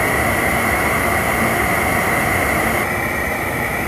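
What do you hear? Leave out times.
Stainless-steel kettle at the boil on a portable gas stove, steam hissing steadily from its spout.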